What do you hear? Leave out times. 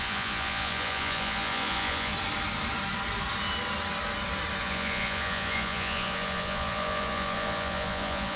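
A steady hum of several held tones, with scattered short bird chirps over it.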